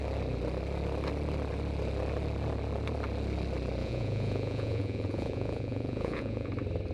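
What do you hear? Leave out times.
ATV engine running steadily under way on a rough trail, with scraping and clattering as the machine pushes through brush, and scattered sharp knocks.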